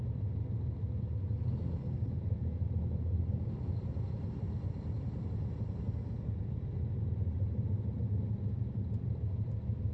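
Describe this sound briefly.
Caterpillar C13 ACERT diesel engine of a NABI 416.15 (40-SFW) transit bus running with its engine cooling fans on, a steady low drone heard from the rear seats inside the bus.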